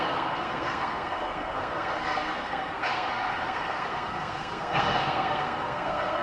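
Hockey rink sound of play at the far end of the ice: a steady reverberant arena hum with a few sharp knocks, near the start, about two and a half seconds in and about four and a half seconds in, that echo around the hall.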